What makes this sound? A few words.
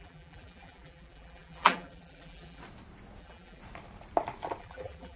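baking soda box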